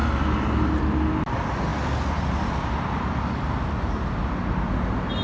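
Steady city street traffic noise: a low rumble of passing cars, broken off for an instant about one and a half seconds in, with a short high tone near the end.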